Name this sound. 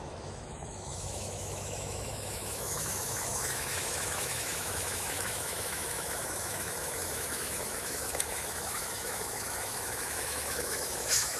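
garden hose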